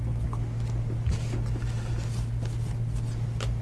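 A hand-held stack of 2019 Donruss Elite football trading cards being flipped through, card by card, with faint rustles and light flicks of card on card over a steady low hum.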